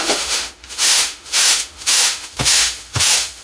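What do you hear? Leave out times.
Dry mung dal tossed on a woven bamboo winnowing tray to shake off the husks.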